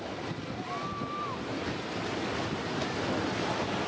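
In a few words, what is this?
wind and waves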